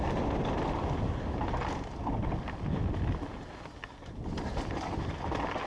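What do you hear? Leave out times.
Scott Gambler downhill mountain bike descending a dirt trail at speed, heard through a helmet-mounted action camera: wind rushing over the microphone and tyres on dirt and gravel, with frequent clicks and knocks from the bike.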